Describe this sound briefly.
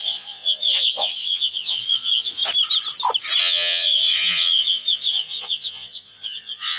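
A brood of Silkie chicks peeping constantly in quick high chirps.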